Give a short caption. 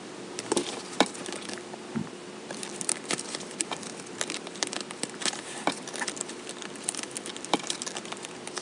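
Clear plastic binder pocket sleeves and paper card sleeves crinkling and rustling as photocards are handled, slid into the pockets and the ring-binder pages turned, with irregular small clicks and taps.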